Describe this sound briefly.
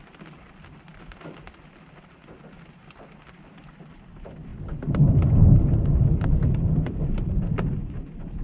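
Raindrops tapping on an RV roof.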